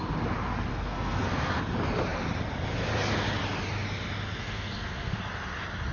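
Approaching freight train led by a KCS ES44AC diesel locomotive: a steady low engine rumble under wheel-on-rail noise, growing louder to a peak about two and a half seconds in and easing slightly after.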